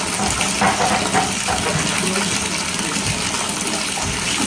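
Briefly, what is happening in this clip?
Wort pouring in a steady splashing stream from the spigot of a no-chill cube into a plastic fermenting bucket, as the cooled wort is transferred to the fermenter.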